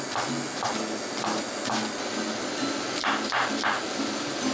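Kitchen knife chopping on a wooden cutting board: a string of sharp single taps at uneven intervals, several coming close together about three seconds in.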